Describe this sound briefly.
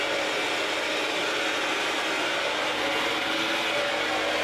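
Handheld hair dryer blowing steadily as it is worked through long hair with a round brush, its motor tone wavering slightly as the airflow changes.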